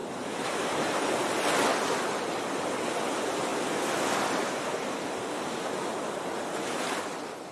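Rushing noise of wind and water, swelling and easing several times and fading out near the end. No engine tone can be picked out.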